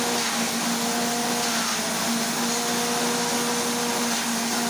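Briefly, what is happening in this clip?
M1800 forage chopper driven by a small petrol engine, running steadily at speed while corn and cassava stalks are fed through and chopped. Its hum dips briefly now and then as the stalks load the blades.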